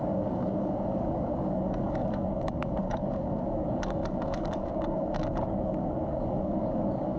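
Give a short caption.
Steady wind rushing over the microphone of a bicycle-mounted camera, with road and tyre rumble, as the bike rolls along a paved street.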